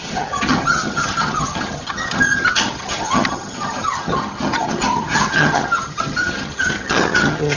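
Young puppy whining and crying in a wire crate, a run of short high-pitched whimpers one after another, the cries of a puppy wanting to be let out. Sharp clicks and rattles of the wire crate are mixed in, the loudest near the end as its door is worked open.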